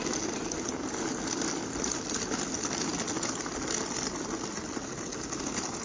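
Small plastic wheels of a baby walker rolling over rough, gritty asphalt: a steady rattle with many small clicks.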